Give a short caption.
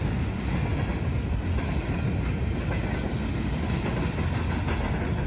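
Covered hopper cars of a freight grain train rolling past: a steady rumble with a constant run of wheel clacks on the rails.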